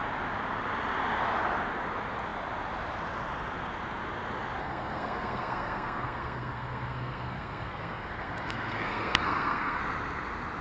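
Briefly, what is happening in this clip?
Road traffic.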